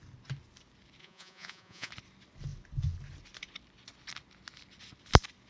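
Light handling noise from trading cards and packaging on a table: scattered soft taps and ticks, a couple of low bumps, and one sharp click near the end.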